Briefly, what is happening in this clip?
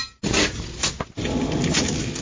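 Steel pointed trowel scraping up and flinging spatter-dash cement mortar onto a concrete bond beam.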